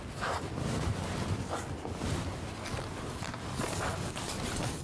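Foundation paper and fabric pieces rustling and sliding as they are handled on a cutting mat, with soft scuffs and one sharp tap about three and a half seconds in.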